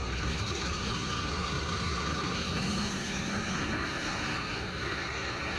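A pack of motocross dirt bikes accelerating hard off the starting gate at full throttle, the rider's own bike loudest. Its engine note climbs, then drops to a lower pitch about three seconds in, as at an upshift.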